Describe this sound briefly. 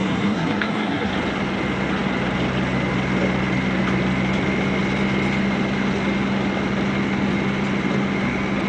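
Tractor engine running steadily while it drives a tractor-mounted round-bale wrapper for haylage, with a faint high whine above the engine note.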